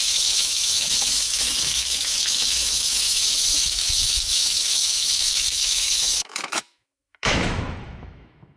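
Water rushing hard from a newly fitted tap, a loud steady hiss that cuts off abruptly about six and a half seconds in. A shorter burst of hiss follows about a second later and fades away.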